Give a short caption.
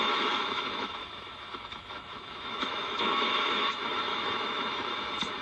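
Homemade vacuum-tube radio receiver being tuned between stations: hiss and static from its speaker.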